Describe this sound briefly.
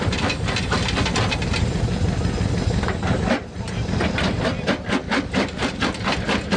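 Jaw stone crusher crushing stones.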